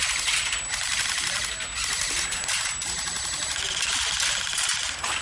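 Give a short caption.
Airsoft electric guns firing on full auto: a rapid, dry ticking rattle in long bursts with short pauses between them.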